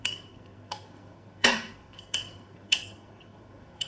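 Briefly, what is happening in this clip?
A plastic spoon knocking and scraping against a glass jar while thick yogurt is spooned out of it into a glass: about a dozen short, sharp clinks at uneven intervals.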